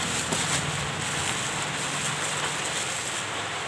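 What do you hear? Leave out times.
Black plastic wrapping crinkling and rustling steadily as hands handle and pull at it.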